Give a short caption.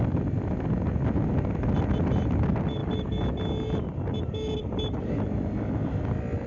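Motorcycle riding at road speed.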